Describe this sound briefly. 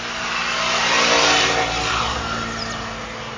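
A road vehicle passing by.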